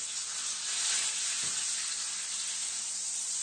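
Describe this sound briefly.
Meat sizzling steadily as it browns in a frying pan.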